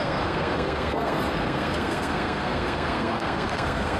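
Steady street traffic noise: an even rumble and hiss of passing road traffic, with one short louder sound about a second in.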